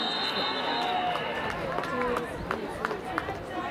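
A referee's whistle blows one long blast that ends the play and stops about one and a half seconds in, under many voices shouting and calling across the field. A few sharp clicks come near the end.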